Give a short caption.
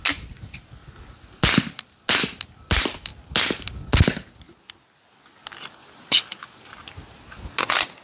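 Beretta M9A4 9mm pistol firing subsonic 147-grain ammunition through a PWS BDE9 suppressor: about three dozen sharp shots in quick strings of several rounds, with short breaks between the strings.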